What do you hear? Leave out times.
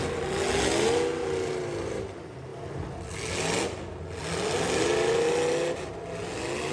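Demolition-derby pickup trucks' engines revving hard, their pitch climbing and falling over and over as they accelerate and back off, with a few sharp bangs of collisions.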